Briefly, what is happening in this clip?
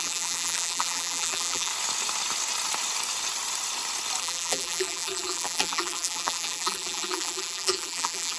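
Marinated pork skewers sizzling on the hot grate of a Ninja Foodi indoor grill. Metal tongs click and clack against the grate and pot as the skewers are turned.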